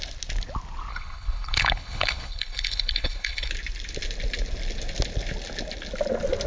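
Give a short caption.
Underwater ambience picked up by a diving camera.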